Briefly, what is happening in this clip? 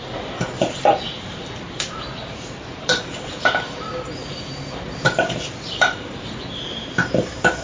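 Spoon clinking and scraping against a dish while a layer of chopped vegetables is spread out: scattered, irregular light clinks.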